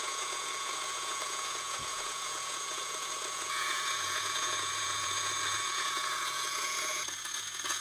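DF54 coffee grinder's 150-watt motor and 54 mm flat burrs grinding light-roasted beans at a very fine espresso setting: a steady motor whine over dense grinding noise. The sound tails off over the last two seconds as the grind finishes.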